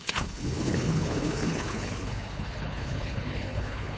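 A couple of quick clicks from the balcony door and its security bolt as it opens. Then a steady low outdoor rumble with hiss.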